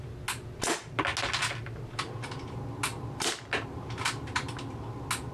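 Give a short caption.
Suppressed Y&P MK23 green-gas airsoft pistol firing, with BBs striking a paper target. The sharp cracks come singly.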